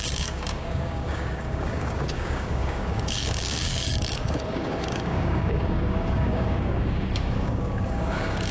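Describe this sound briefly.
Open-sea boat ambience: a motor running low and steady under wind and water noise.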